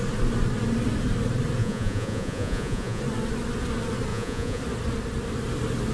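A colony of honeybees buzzing steadily on their exposed comb while it is being harvested.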